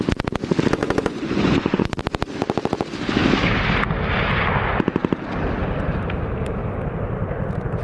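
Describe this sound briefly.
M249 light machine guns firing belt-fed 5.56 mm rounds in repeated short bursts of rapid automatic fire.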